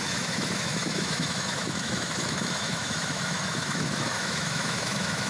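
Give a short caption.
Boeing CH-47 Chinook tandem-rotor army helicopter running on the ground with its rotors turning: a steady engine whine over a continuous rotor rush and low rumble.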